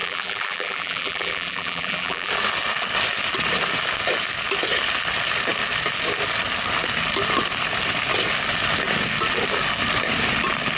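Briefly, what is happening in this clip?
Small red onions (shallots) with dried red and green chillies sizzling in hot oil in a clay pot.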